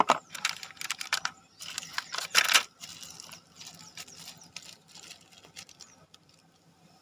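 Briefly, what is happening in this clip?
A cardboard box and its plastic wrapping being opened and handled by hand.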